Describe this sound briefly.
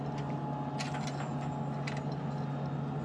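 Steady low hum of the International Space Station's cabin ventilation fans and equipment, with a few faint clicks.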